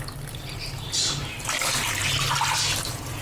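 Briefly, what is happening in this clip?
Water poured from a steel glass into a pot of hot masala, splashing in several separate pours, one glassful after another, over a steady low hum.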